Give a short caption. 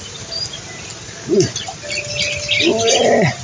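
Steady high-pitched drone of insects in the grass.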